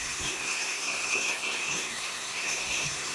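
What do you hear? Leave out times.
Handheld rotary tool spinning against a Mikuni carburetor body to clean off deposits, a steady motor whine whose pitch sags and recovers as it is worked.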